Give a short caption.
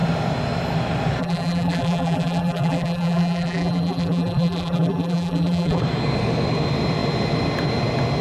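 Hybrid floor buffer with a PowerDrive ring head sanding a cupped hickory panel with 40-grit paper and no added weight, running with a steady hum.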